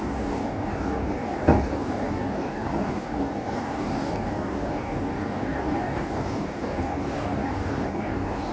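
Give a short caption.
Steady background rumble and hiss with no speech.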